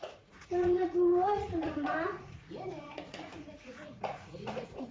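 A young child's voice talking, high-pitched, with a few light knocks in between.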